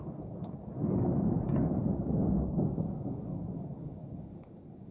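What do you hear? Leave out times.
Thunder.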